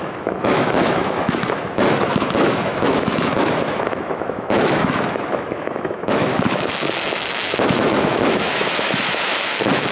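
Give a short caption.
Consumer firework cakes firing.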